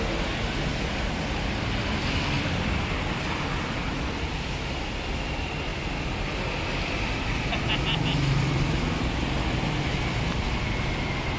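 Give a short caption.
Steady traffic noise from busy multi-lane highway, tyres hissing on the wet road.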